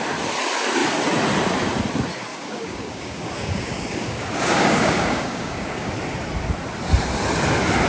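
Surf washing up on a sandy beach, the wash swelling about four and a half seconds in and again near the end, with wind buffeting the microphone in low rumbling gusts.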